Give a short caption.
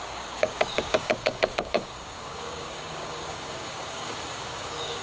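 Quick runs of sharp clicks and knocks from plastic jars and lids of Tannerite being handled on a plastic table, over a steady high drone of insects.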